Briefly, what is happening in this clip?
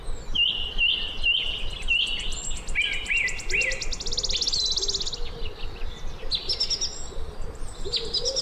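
Small songbirds singing: rows of short whistled notes repeated in quick series, and two spells of fast, high trills, over a steady faint hiss of forest background.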